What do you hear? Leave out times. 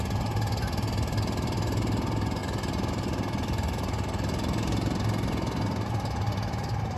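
Small fishing boat's engine running steadily: a low drone with a faint, slightly wavering whine above it.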